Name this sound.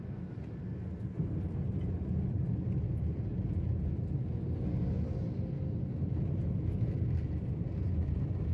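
car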